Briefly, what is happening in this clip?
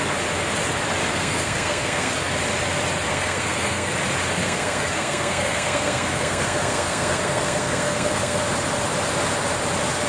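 Walnut hulling line running: the steady mechanical din of conveyors, rollers and tumbling walnuts, with a rushing noise like spraying water.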